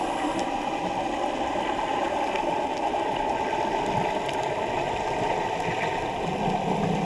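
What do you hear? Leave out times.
Underwater ambience heard through a camera's housing.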